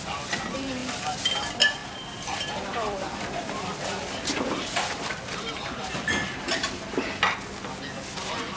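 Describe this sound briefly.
Busy food-stall clatter: metal utensils and dishes knocking and clinking in many sharp, irregular clicks as grilled meat is handled and packed.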